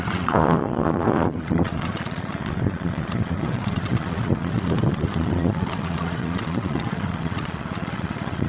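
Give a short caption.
Small motorcycle engine running steadily while riding along a dirt road.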